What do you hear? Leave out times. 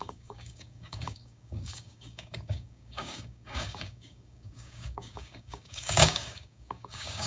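Chef's knife cutting green onions on a plastic cutting board, with the stalks being handled in between: scattered soft taps, snips and rustles.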